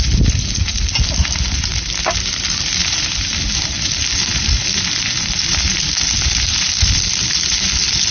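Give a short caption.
Food frying in hot oil: a steady sizzle full of fine crackles.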